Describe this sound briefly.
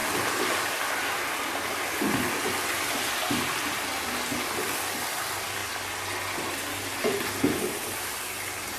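Raw chicken pieces sizzling in hot oil with garlic-ginger paste in a nonstick karahi, stirred with a wooden spoon.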